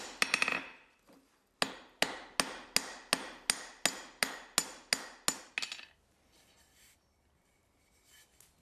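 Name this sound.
hammer and file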